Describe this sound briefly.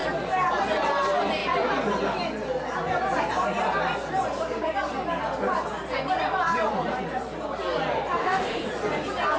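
Many people talking at once: a steady hubbub of overlapping, unintelligible conversations in a large meeting room.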